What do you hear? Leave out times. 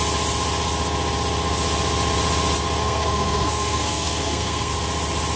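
Neiko 31207A HVLP mini gravity-feed spray gun hissing steadily as it sprays clear coat. Underneath is the steady hum of an air compressor running.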